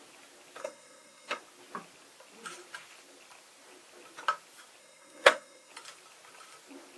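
Hand-operated Leverpresso lever espresso maker being worked by hand during an extraction: a few faint, irregular clicks and taps from its arms and body, with one sharper knock about five seconds in.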